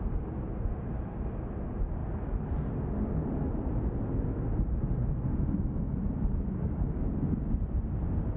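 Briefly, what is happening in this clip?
Steady, even rumble of jet aircraft engine noise across an airport apron.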